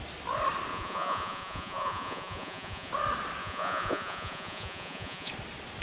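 Corvid cawing, about five short caws in the first half, with a few faint high chirps from a small bird now and then.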